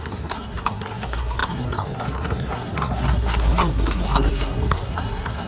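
Horses' hooves clip-clopping on a paved road as horse-drawn carriages trot past, a quick run of sharp strikes several times a second, over a low rumble that swells about halfway through.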